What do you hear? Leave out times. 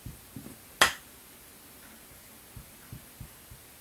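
Dry-erase marker writing on a whiteboard: a string of soft, low knocks as each stroke of a character is pressed onto and lifted off the board.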